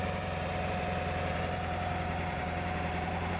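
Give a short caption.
Ford F450's 7.3-litre V8 diesel engine idling steadily, with a thin steady whine over the low running note.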